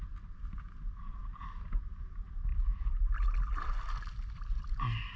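Seawater splashing and streaming off a fishing net as it is lifted and shaken out of the water, loudest a little past the middle, over a steady low rumble.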